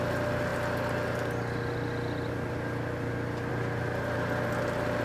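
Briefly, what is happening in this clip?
Engine-driven water pump running at a steady speed, drawing water from the well: a constant, even engine hum with no change in pitch.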